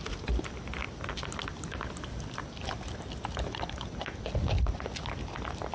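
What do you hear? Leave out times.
Dogs eating dry kibble mixed with squid, beef and egg from a plastic tray: a steady, irregular run of crunching bites and chewing clicks.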